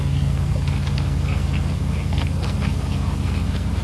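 People chewing mouthfuls of burger, with scattered small mouth sounds over a steady low hum.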